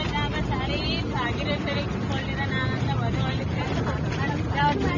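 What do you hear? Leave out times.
Passengers talking and laughing inside a moving bus, over the steady low rumble of its engine and road noise.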